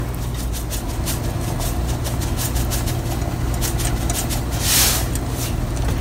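Pork rib soup simmering in a stainless steel pot, with a steady run of small bubble pops and ticks over a low hum. About five seconds in, a brief hiss as salt is poured into the broth.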